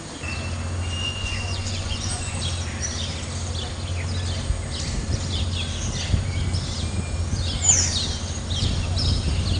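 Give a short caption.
Small birds chirping, many short, quick, falling chirps in rapid succession, over a steady low hum.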